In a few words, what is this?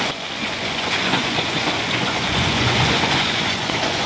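rain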